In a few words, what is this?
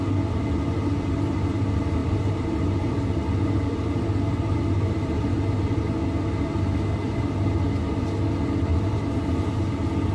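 machinery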